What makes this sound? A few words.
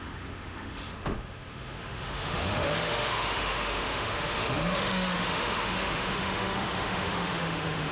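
truck engine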